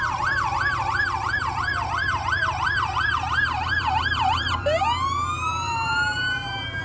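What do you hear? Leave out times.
Several fire-apparatus sirens sounding at once as the vehicles pass slowly: overlapping rising and falling wails.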